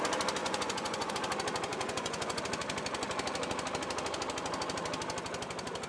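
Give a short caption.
Small single-cylinder petrol engine with a pull-start, driving the boat, running steadily with a rapid, even chatter of firing beats.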